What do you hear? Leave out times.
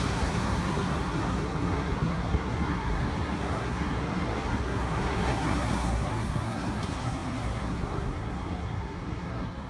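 Docklands Light Railway train running along an elevated viaduct.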